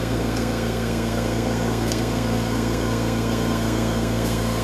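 Steady low machine hum with light hiss, unchanging, with a couple of faint clicks.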